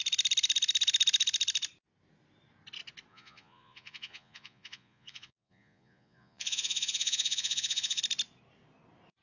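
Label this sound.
woodpecker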